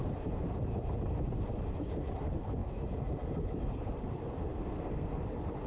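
Express train running at speed, heard from an open coach doorway: a steady rush of wheels on the rails mixed with wind blowing over the microphone.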